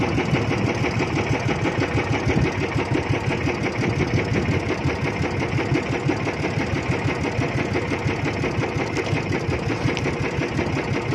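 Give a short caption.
Small fishing boat's engine running steadily at speed, a fast even putter with no change in pace.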